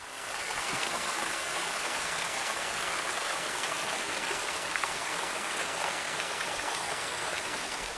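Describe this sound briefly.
Shallow stream rushing and splashing as it sheets over a granite rock outcrop.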